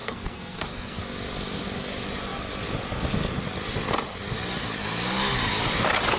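Small motorcycle engine running at speed and being revved while the front wheel is held up in a wheelie, its pitch rising and falling around the middle.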